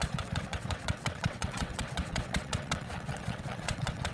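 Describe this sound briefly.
Vintage stationary engine running steadily, with a fast, even beat of sharp knocks over a low hum.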